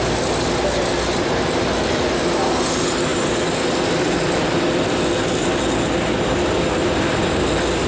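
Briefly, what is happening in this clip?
BART train standing at an underground station platform with its doors open, its onboard equipment giving a steady hum over a wash of noise that echoes in the subway station.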